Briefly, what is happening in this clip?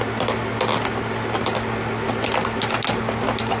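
Small irregular clicks and taps of acrylic paint tubes knocking against each other and the plastic tray as they are set back into their slots, over a steady low hum.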